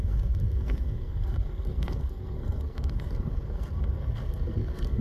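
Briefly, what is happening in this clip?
Steady low rumble of a car driving: engine and road noise.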